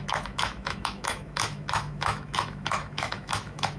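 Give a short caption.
Silicone pop-it fidget toys being popped bubble by bubble with a fingertip.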